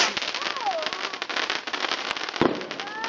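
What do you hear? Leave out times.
Ground fireworks crackling: a dense, rapid patter of small pops from spark-throwing fountains.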